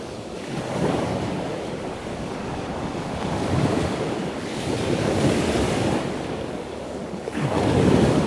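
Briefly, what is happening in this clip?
Scuba diver breathing underwater through a regulator.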